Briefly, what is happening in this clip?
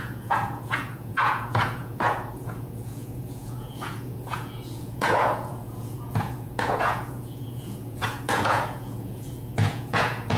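Rice paddle knocking and tapping against a metal baking tray while cooked rice is spread and pressed.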